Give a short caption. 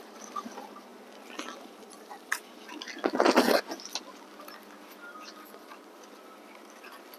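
Hands working an overgrown calathea triostar loose from its pot: faint, scattered crunching and rustling of soil, roots and leaves.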